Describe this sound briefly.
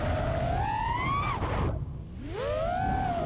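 FPV drone's T-Motor Velox 1950 kV brushless motors on 6S, spinning Ethix P3 props: a whine that rises and falls in pitch with the throttle.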